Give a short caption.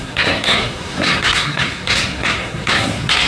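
Chalk writing on a blackboard: an uneven run of about ten short scratching, tapping strokes as a word is written.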